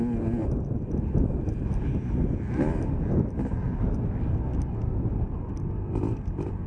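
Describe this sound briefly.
Motocross bike engine revving hard and easing off again and again as the rider accelerates and shifts around the dirt track, heard close from an on-bike camera.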